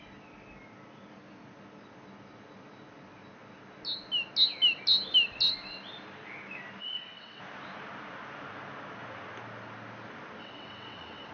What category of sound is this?
Soundscapes > Nature